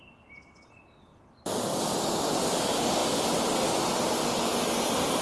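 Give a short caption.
Pressure washer spray hissing steadily as it rinses foam off a car's bodywork.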